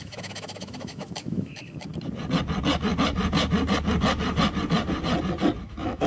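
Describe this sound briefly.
A steel wood rasp scraping Siamese rosewood in quick back-and-forth strokes, shaping a walking stick and its handle.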